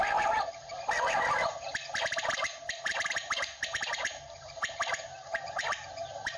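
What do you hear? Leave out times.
Common quail (batair) calling.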